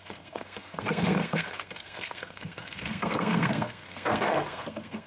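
Valves on a sprinkler system's backflow preventer being opened by hand to drain the shut-off line: a run of small metal clicks and several short hissing spurts.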